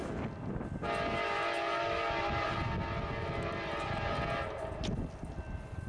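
Amtrak GE P42DC locomotive's air horn sounding as the train approaches: a short blast, then a long blast of about four seconds, over the low rumble of the train.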